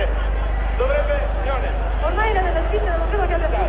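Several people's voices calling and shouting over one another, with a steady low hum underneath.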